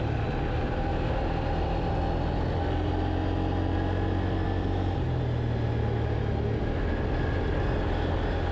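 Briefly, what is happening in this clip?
Tracker ATV engine running steadily under way, its pitch shifting a little with the throttle.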